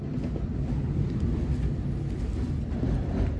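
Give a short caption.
Steady low rumble of a SEPTA Market-Frankford Line train running on elevated track, heard from inside the car.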